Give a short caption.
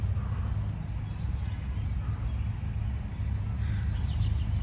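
Steady low outdoor background rumble, with a few faint, short high chirps scattered through it.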